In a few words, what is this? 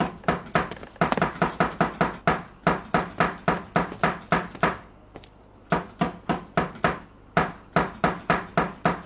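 door knock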